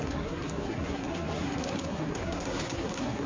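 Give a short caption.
A motorhome being driven, heard from inside the cab: a steady drone of engine and tyre noise, with occasional light rattles.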